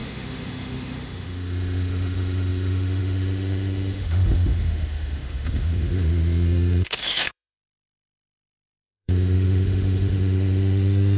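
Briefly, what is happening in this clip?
Sport motorcycle engine under way: a steady note.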